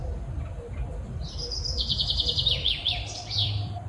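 A songbird singing a high chirping phrase that starts about one and a half seconds in: a held note, then a fast trill, then several quick sweeping notes.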